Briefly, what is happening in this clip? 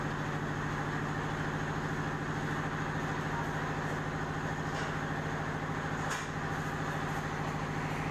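Steady mechanical hum with a low drone under a dense rushing noise, unchanging throughout.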